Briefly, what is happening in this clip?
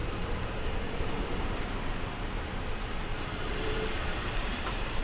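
Road traffic running steadily past, swelling as vehicles go by, with scattered sharp clicks and knocks on top.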